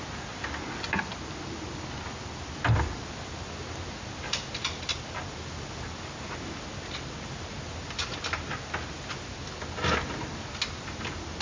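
Scattered light clicks and taps of bolts and hardware being handled and set into a mounting plate, with a heavier knock about two and a half seconds in and another about nine and a half seconds in.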